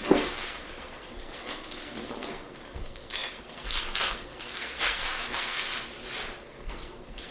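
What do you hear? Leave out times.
Panini Prizm trading card packs and cards being handled: irregular crinkling and rustling of pack wrappers and cards, with a few soft low thumps.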